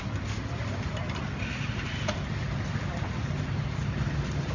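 Busy street-market ambience: a motor vehicle engine running steadily beneath the background chatter of people's voices, with a few light clicks.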